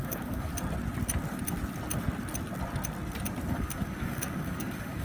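Chain-driven rail cart rolling along a steel-pipe track: a steady low rumble of the wheels on the rails with a regular light clicking running over it.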